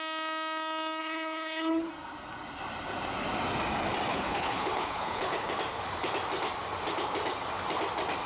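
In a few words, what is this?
train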